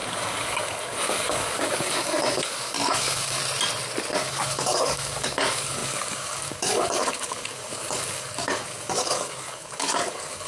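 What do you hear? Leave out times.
Red curry paste and tomatoes sizzling in hot oil in a non-stick wok while a spatula stirs and scrapes the pan, giving irregular scrapes and taps over a steady sizzle. The paste is being fried until the oil separates from it.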